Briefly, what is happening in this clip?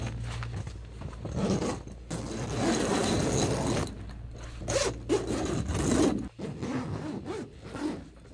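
Zippers on a shelter tent's window panels being pulled open in quick irregular strokes. The clear vinyl and fabric panels scrape and rustle as they are gathered up.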